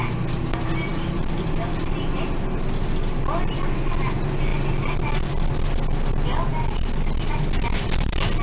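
A route bus under way, heard from inside the cabin at the front: its engine runs steadily with a low hum, alongside road noise.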